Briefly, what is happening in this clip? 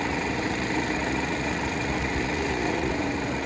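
Vauxhall Corsa's engine running steadily at idle.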